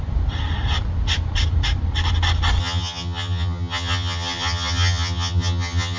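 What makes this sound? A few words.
marker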